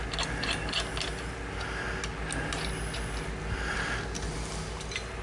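Irregular light metallic clicks and ticks of a small hand tool snugging the bolt that clamps a handlebar tube into its joint, over a steady low hum.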